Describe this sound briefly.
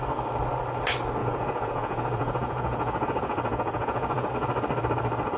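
Barthel petrol camping stove's burner running with a steady, fluttering hiss and low hum.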